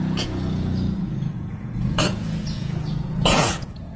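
A woman's sudden cough-like burst, a sputter of laughter or choking, about three and a half seconds in, over a low hum in the first half.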